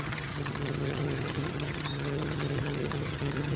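Wind buffeting the microphone, a choppy rumble that swells about three and a half seconds in, with a couple of faint, short bird chirps above it.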